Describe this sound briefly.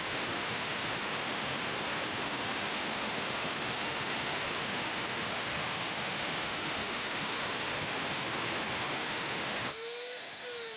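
Hand angle grinder with a diamond turbo blade cutting a slot into a concrete floor, a vacuum drawing the dust through a hose on the blade guard: a steady, even rush of noise.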